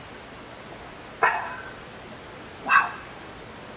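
A dog barking twice, two short barks about a second and a half apart.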